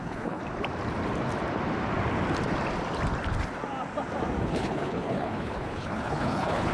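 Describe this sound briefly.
Surf washing and water lapping close to the microphone, with wind on the mic, swelling and easing.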